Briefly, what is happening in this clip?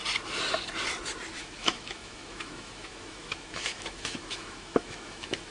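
A white cardstock card being folded in half and creased by hand.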